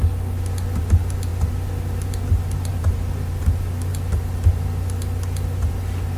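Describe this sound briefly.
Computer keyboard keys and mouse buttons clicking irregularly during shortcut-driven 3D modelling work.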